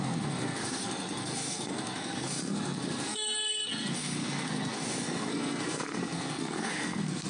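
Motorcycle engine running with steady traffic noise. About three seconds in there is a brief horn toot lasting about half a second.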